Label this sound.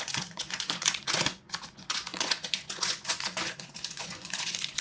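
packaging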